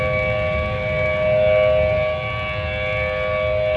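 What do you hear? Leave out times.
Civil defense siren sounding a steady alert: several held tones at once, with no rise or fall in pitch, over a low rumble.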